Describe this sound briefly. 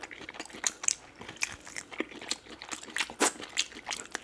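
Close-miked eating sounds.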